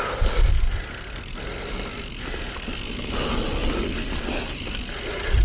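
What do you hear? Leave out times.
Niner Jet 9 RDO mountain bike riding dirt singletrack: the tyres roll over the trail while the bike rattles and knocks over bumps.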